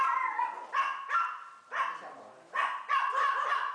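Six-week-old golden retriever puppies barking: a string of short, high-pitched barks, about two a second.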